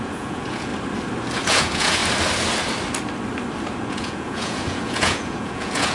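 Crumpled brown packing paper crinkling and rustling as kittens pounce and scramble through it: a longer rustle a little over a second in, then a few short ones.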